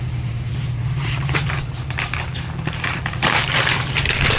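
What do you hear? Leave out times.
A plastic bag crinkling in scattered short crackles and rustles over a steady low hum from an electric fan.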